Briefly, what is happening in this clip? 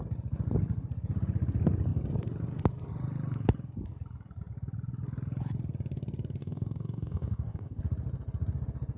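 Royal Enfield Bullet 500's single-cylinder engine running as the motorcycle rides over a rough, rocky track.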